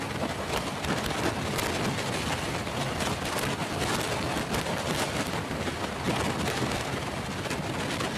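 Steady wind rush buffeting the microphone of a moving motorcycle, a Honda Pop 100, with the bike's engine and road noise mixed in underneath.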